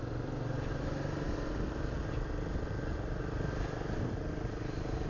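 A motorcycle engine running at a steady cruising pace, heard from a handlebar-mounted camera, with a steady rush of wind and road noise over it.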